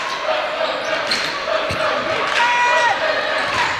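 Basketball game sounds on a hardwood gym floor: a ball bouncing and a sneaker squeak lasting about half a second past the middle, over steady crowd noise in a large, echoing gym.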